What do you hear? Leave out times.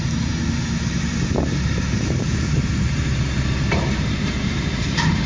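Large diesel engine of a Hitachi ZW310 wheel loader running under load beside idling dump trucks.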